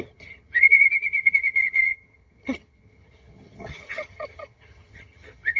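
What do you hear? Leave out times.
Small waves breaking on a shore.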